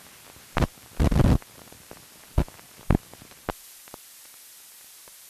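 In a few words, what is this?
film soundtrack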